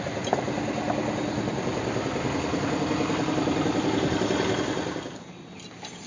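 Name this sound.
engine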